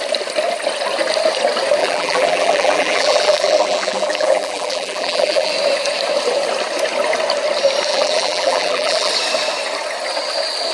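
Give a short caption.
Underwater noise picked up by a diver's camera.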